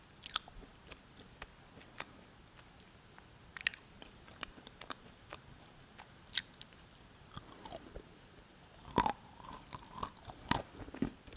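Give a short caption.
Biting and chewing of dry edible clay chunks, picked up close to the mouth by an earphone's inline microphone.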